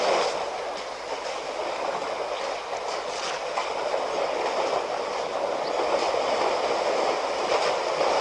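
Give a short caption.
African elephants wallowing in a muddy waterhole: a steady wash of water and mud sloshing and splashing, swelling and easing, with a few faint clicks.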